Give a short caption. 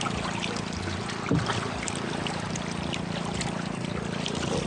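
Small engine of a motorized bangka running steadily under way, over a wash of water and wind along the hull.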